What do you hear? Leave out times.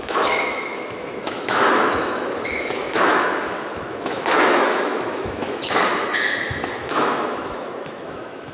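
A squash rally on a glass court.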